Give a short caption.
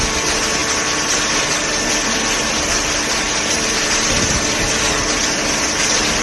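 Horizontal hydraulic cardboard baler and its feed conveyor running.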